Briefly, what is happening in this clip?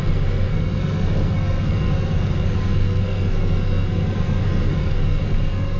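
Engine of a snow-plowing machine running steadily under a low drone, with a thin whine that wavers slightly in pitch.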